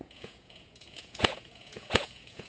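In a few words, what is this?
airsoft gun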